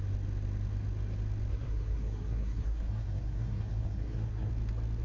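Vehicle engine and road noise heard from inside the cabin while driving: a steady low drone with no change in pitch.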